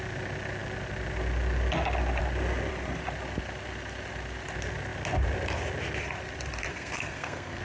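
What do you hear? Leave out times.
Plastic Lego bricks being handled and pressed together.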